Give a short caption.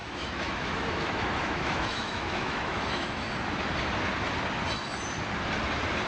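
Freight cars of a long mixed manifest train rolling past, a steady rumble and rattle of steel wheels on rail, with brief high-pitched wheel squeals now and then.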